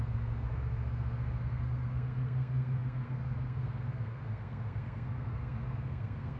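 Low hum of a distant engine swells to its loudest about two and a half seconds in and then slowly fades, over the steady noise of gently flowing river water.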